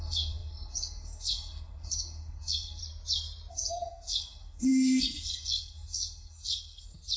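High chirping pulses at about three a second, from birds or insects, over the low rumble of a departing diesel multiple-unit train that fades away. A short, loud tone sounds once about four and a half seconds in.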